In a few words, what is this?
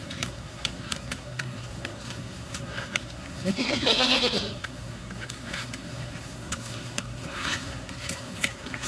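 goat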